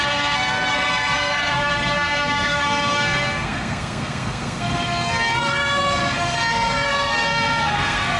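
Truck air horns blowing long, overlapping chords that shift pitch every second or two, over a steady low rumble.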